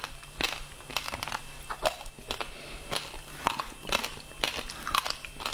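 Frozen passion fruit pulp with seeds being bitten and chewed, close to the microphone: an uneven run of sharp icy crunches and crackles, several a second.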